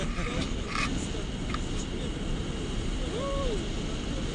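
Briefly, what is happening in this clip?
Wind noise from the airflow of a paraglider in flight buffeting the camera microphone: a steady, heavy rumble.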